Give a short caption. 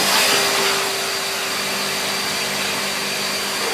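Numatic George wet-and-dry vacuum running steadily, with a high whine over the rush of air, as its upholstery nozzle is drawn over a fabric car seat. A few faint knocks come from the nozzle against the seat.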